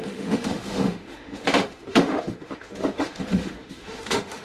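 A big cardboard shipping box being torn open by hand: packing tape ripping and cardboard flaps crackling and scraping, with a few sharper rips about one and a half seconds in and again near the end.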